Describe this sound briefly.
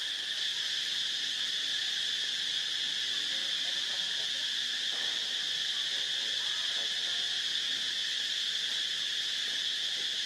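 Steady insect chorus: an unbroken, high-pitched drone that holds at an even level throughout.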